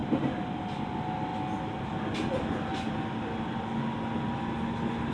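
JR East 701 series electric multiple unit running on the rails, heard from inside its front car: a steady rolling rumble with steady humming tones and a few sharp clicks of the wheels over the track.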